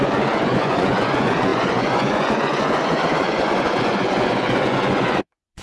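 An image sonified with Photosounder: a loud, dense, harsh noise-like texture with faint tones arcing up and down through it. It cuts off abruptly about five and a half seconds in, and after a split-second silence a quieter new texture begins.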